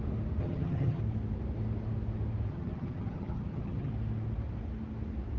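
New York City subway train running through the station: a loud, steady low rumble with a steady hum over it, slowly fading away, the hum dropping out about four and a half seconds in.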